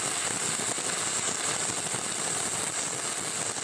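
Stick-welding arc burning a 6010 rod: a steady, dense crackle with a high hiss running through it.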